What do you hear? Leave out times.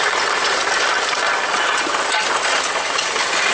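Small vintage tractor engine running under load as it pulls a plough, growing steadily louder as it comes close.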